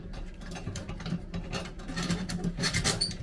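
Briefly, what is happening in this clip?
Small metal clicks and scrapes of hand work on a railway car toilet's vacuum breaker, seating a new diaphragm on its studs and starting the nuts, over a steady low hum.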